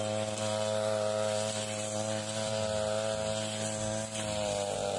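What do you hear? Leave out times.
Backpack brush cutter engine running at high speed while its metal blade cuts through dry, dead grass.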